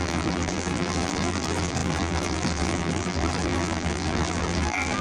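Thick chicken masala gravy simmering and sizzling gently in a pan on a low flame, a soft steady crackle. A single sharp tap about five seconds in.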